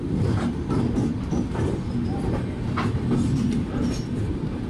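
Passenger train coach rolling slowly out of a station: a steady low rumble with irregular sharp clicks as the wheels pass over rail joints.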